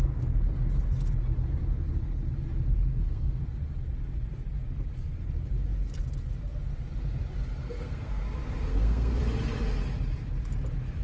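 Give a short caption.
Car driving: a steady low rumble of engine and tyres on the road.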